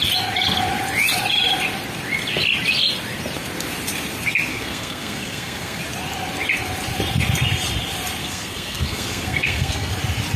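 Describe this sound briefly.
Small birds chirping.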